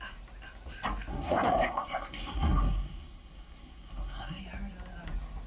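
Bathwater splashing and sloshing in a tub as a person moves in it, with two louder splashes about one and two and a half seconds in.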